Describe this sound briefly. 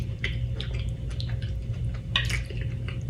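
Close-miked chewing and wet mouth sounds of a person eating, with irregular soft clicks and smacks scattered throughout.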